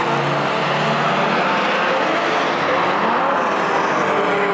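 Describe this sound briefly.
Several race cars' engines revving through a corner: engine notes climbing and falling repeatedly as they brake, shift and accelerate, overlapping one another, with tyres squealing.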